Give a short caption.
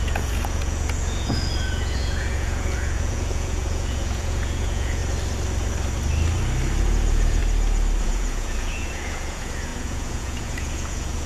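Vehicle engine running with a steady low rumble that swells louder several times, with forest birds chirping over it.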